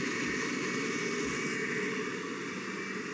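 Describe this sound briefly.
750-watt electric kitchen blender running steadily, puréeing cooked corn kernels and their cooking liquid into a thick cream.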